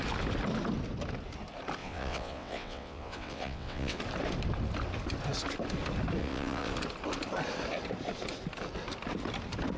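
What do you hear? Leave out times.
Mountain bike ride heard from a bike-mounted action camera: tyres rolling over dirt and rock with frequent knocks and rattles from the bike, under wind rushing on the microphone.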